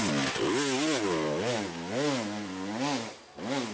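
KTM enduro dirt bike engine revving up and down repeatedly, about twice a second, as the rider works the throttle on a steep dirt hill climb. The engine note drops away briefly about three and a half seconds in, then picks up again.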